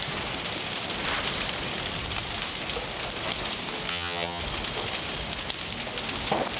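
A burning timber-framed house, its fire crackling densely with many sharp snaps and one louder pop near the end.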